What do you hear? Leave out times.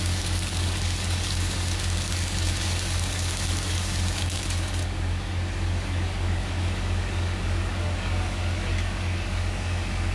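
Miller Big Blue 600 diesel engine-driven welding generator running steadily under load, with the hiss and crackle of stick-welding arcs laying the capping pass on a 16-inch steel pipe.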